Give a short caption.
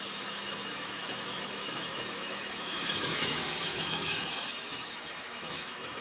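Table saw cutting through plywood on a crosscut sled.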